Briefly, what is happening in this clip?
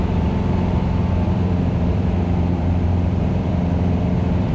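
Cessna 172RG's 180 hp four-cylinder Lycoming engine and propeller running at takeoff power in the climb-out, a steady drone that holds unchanged throughout.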